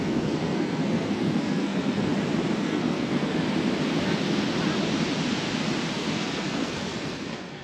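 Steady rushing noise of wind and sea surf, fading a little near the end.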